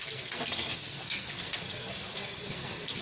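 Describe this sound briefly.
An egg frying in oil on a flat steel griddle, sizzling steadily, with several sharp clicks and scrapes of a metal spatula against the griddle.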